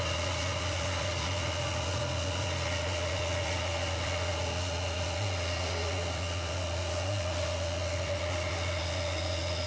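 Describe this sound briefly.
Primus RS16 front-loading washing machine standing with its drum still, giving off a steady, even electrical hum with a faint high whine above it.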